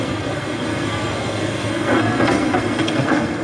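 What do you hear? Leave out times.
Hitachi ZX-210 long-reach excavator's diesel engine running steadily under working load.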